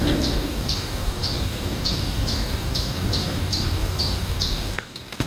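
A bird calls over and over with a short, high, falling chirp, about two a second, over a low steady outdoor background.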